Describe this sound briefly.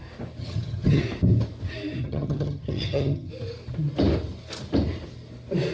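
Irregular thumps and knocks of an indoor kick-around with a beach ball in a hallway: kicks, running feet and the ball striking walls and doors.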